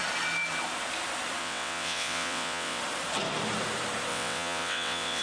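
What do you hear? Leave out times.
WELLISH C/200 D cold-chamber aluminium die-casting cell running, a steady hissing machine noise from the machine and its robotic extraction cell.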